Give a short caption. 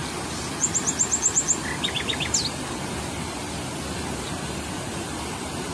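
A small songbird singing over the steady rush of a stream cascading over rocks.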